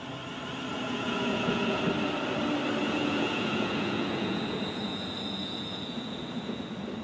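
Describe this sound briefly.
A London Northwestern Railway Class 350 Desiro electric multiple unit runs into the platform and brakes.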